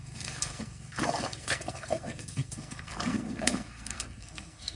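Hands digging into wet mud at a crab burrow: wet squelching and sucking, with many sharp clicks and crackles.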